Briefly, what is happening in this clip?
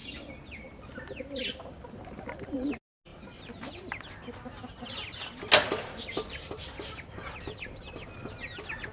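Pigeons flapping their wings in repeated short bursts, with bird chirps among them.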